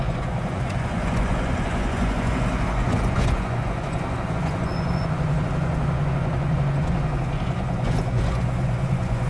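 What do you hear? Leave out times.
Vehicle engine and tyre noise heard from inside the cabin while driving, a steady hum whose pitch shifts a few times, with a few brief clicks or rattles.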